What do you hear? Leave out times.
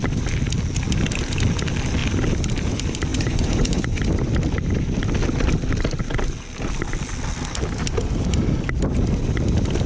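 Mountain bike descending a rough singletrack: the tyres crunch over dirt and stones and the bike rattles and knocks over the bumps, under steady wind noise on the microphone.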